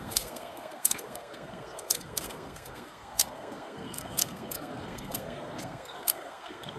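Dry twigs snapping as they are broken by hand: about eight sharp cracks, roughly a second apart, over steady background noise.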